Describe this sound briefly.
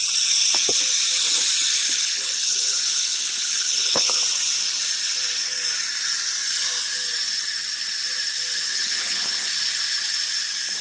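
Garden hose spray nozzle hissing steadily as a spray of water falls on potted succulents.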